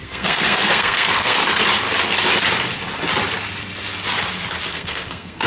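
Paper rustling and crinkling as wrapped cheeseburgers are pulled one by one out of a McDonald's paper takeaway bag and set down on a table. The rustling is loudest about half a second in and again near the end.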